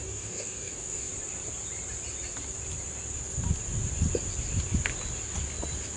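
A steady, high-pitched drone from a chorus of insects. About halfway through, a short run of low thuds from footsteps on loose wooden planks.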